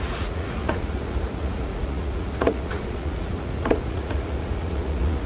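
Scattered laptop keyboard key presses, about six single clicks at irregular intervals, over a faint steady room hum.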